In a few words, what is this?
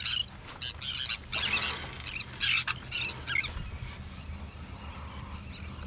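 seabird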